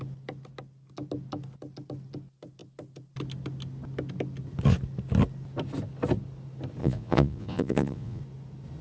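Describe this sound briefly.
Sharp clicks of car interior buttons and switches being pressed one after another, over a steady low hum.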